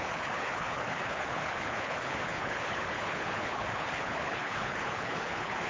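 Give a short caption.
Water of the 9/11 Memorial reflecting pool pouring down the pool's walls and into the central void.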